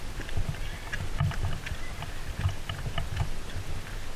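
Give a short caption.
Footsteps on a wooden boardwalk, heard as irregular low thuds, with rumbling handling noise from a handheld camera carried while walking and scattered light clicks.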